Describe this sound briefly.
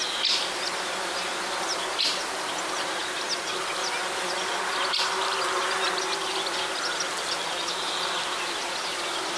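Bumblebees and honeybees buzzing, their drone drifting up and down in pitch as they fly past.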